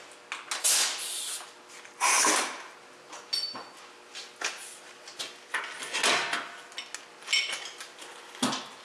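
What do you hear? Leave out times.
Metal tools clanking and clicking against the steel strut bracket and bolts as the lower strut-to-knuckle bolts are worked and tightened, some hits ringing briefly.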